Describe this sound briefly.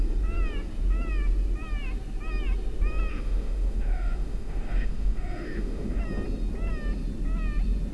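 Predator call playing a high-pitched whining distress sound.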